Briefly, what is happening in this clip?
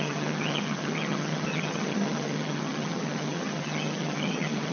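Steady hiss and low hum.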